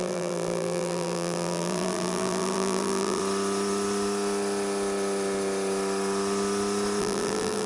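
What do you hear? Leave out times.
Honda CBX1000's air-cooled inline-six engine through a loud modified Marving exhaust, pulling under load with its pitch slowly rising.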